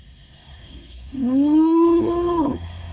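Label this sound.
electric motor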